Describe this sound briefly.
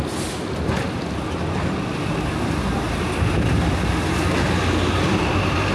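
Hong Kong double-decker electric tram running along its rails, heard from the upper deck: a steady rumble and rattle with wind on the microphone.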